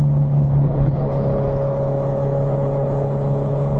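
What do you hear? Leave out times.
Subaru STi race car's turbocharged flat-four engine heard from inside the cabin, running hard on track.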